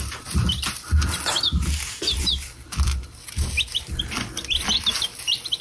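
Baby chicks peeping: many short, high cheeps scattered throughout. A few dull low thumps, the loudest about a second in, sound beneath them.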